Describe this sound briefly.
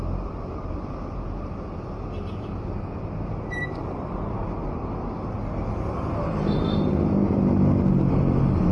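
Street traffic heard from a moving e-bike: a steady low rumble of wind and road noise.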